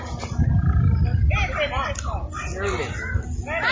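People's voices calling out, not close to the microphone, untranscribed. A low rumble sits under them for about a second, starting about half a second in.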